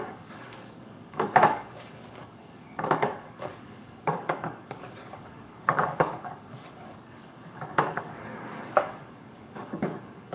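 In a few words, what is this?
dishes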